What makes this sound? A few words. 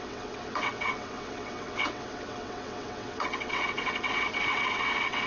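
hard drive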